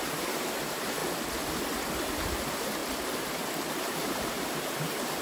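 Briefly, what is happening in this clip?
A river running over rocks, making a steady rushing sound.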